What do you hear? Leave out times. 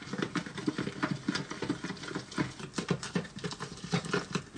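Small wooden spoon stirring thick chocolate cake batter in a small plastic bowl.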